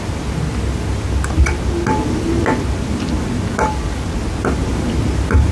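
Light, sharp metal clicks, about six at uneven intervals, some with a brief ring, from a watchmaker's screwdriver working the screws of an Omega Caliber 1250 tuning-fork watch movement.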